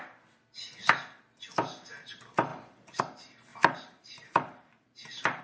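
Kitchen knife chopping ingredients on a cutting board: about nine sharp, unhurried strokes, roughly one every two-thirds of a second.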